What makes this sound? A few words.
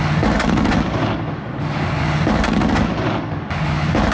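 gunfire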